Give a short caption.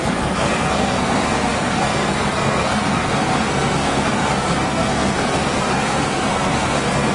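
Helicopter engine and rotor noise heard from inside the cabin, loud and steady, with a thin steady whine over it.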